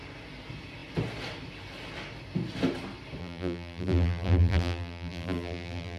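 Handling noises: several soft knocks and bumps as raw sausage links are handled at the bench, with one heavier, low thump about four seconds in, over a steady background hum.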